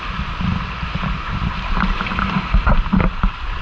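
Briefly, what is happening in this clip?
Kayak paddling: water sloshing and gurgling against the hull, with irregular sharp splashes and knocks from the paddle strokes over a low rumble.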